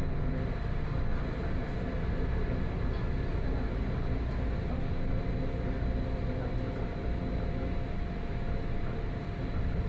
Brown Line (Taipei Metro)
from Zhongxiao Fuxing station to Songshan Airport station, Sony PCM D50 + Soundman OKM II